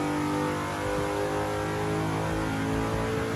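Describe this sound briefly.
Naturally aspirated 565 cubic-inch big-block Chevrolet V8 revved and held at steady high rpm.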